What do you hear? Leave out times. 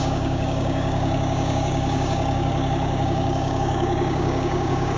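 Small diesel engine of a John Deere 17D mini excavator running steadily.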